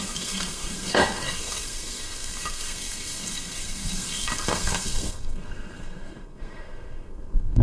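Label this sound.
faucet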